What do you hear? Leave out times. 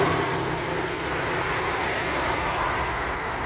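Road traffic: a vehicle passes.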